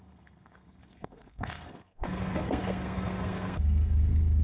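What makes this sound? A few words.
car tyre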